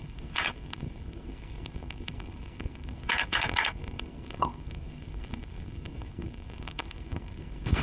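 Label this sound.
clicks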